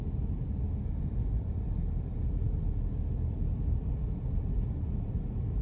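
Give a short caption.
Steady low rumble of a moving car heard from inside the cabin: engine and tyre noise at a constant cruising speed.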